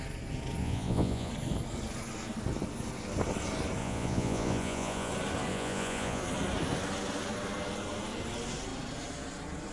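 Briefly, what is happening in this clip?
Helicopter passing overhead.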